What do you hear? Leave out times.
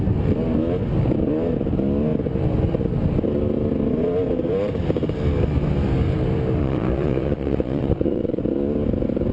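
Motocross bike engine revving hard, its pitch rising and falling continually as the rider accelerates, shifts and backs off through the track, heard close-up from the bike with rough rushing noise underneath.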